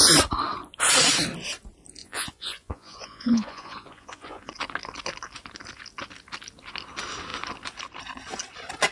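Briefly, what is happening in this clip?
Close-miked wet chewing of a big pork momo dumpling dipped in chilli sauce.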